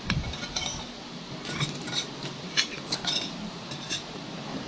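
Metal spoon clinking and scraping against a bowl of rice and fish while eating, in scattered light taps a second or so apart.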